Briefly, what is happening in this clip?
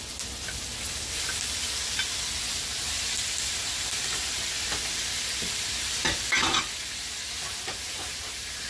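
Strips of raw beef sizzling in hot oil with onions in a nonstick wok, stirred with a plastic slotted spatula that scrapes and clicks against the pan.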